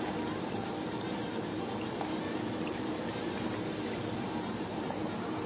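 Water churning and bubbling steadily in a jetted dog bath tub, with a faint steady low hum underneath.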